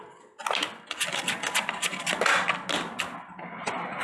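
Tarot cards being shuffled and handled on a table: a quick run of papery flicks and clicks, with a few sharper card snaps, the loudest a little past halfway.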